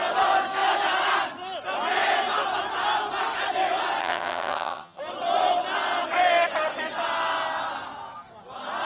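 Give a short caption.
Large crowd of protesters shouting together, loud.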